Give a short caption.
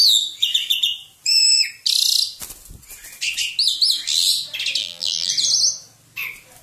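Asian pied starling (jalak suren) singing loudly: a long run of short, high-pitched chattering and whistled notes in bursts, with brief pauses between phrases.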